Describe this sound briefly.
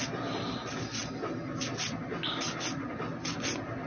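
Cardboard trading cards being slid and flicked one at a time from one stack onto another.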